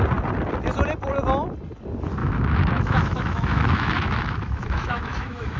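Wind buffeting the microphone in a steady low rumble, with small waves washing onto a sandy beach, the surf hiss swelling and fading. A brief voice sound comes about a second in.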